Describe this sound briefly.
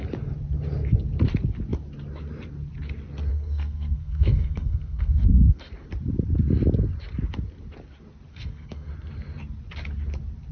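Uneven low rumble with scattered clicks and soft knocks, the handling noise and footsteps of someone carrying a phone around on asphalt.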